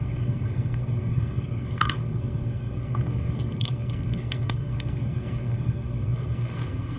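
Kitten chewing dry kibble from a stainless-steel bowl: soft crunching with a few sharp clicks, one about two seconds in and two close together about four and a half seconds in, over a faint low steady hum.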